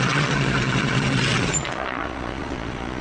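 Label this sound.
target carrier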